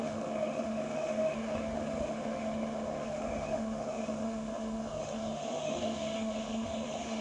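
A faint, steady hum with two held tones, one low and one higher, unchanging throughout.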